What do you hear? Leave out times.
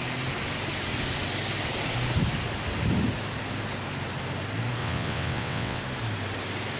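Steady rushing hiss of water pouring through the dam, with a few brief low thumps.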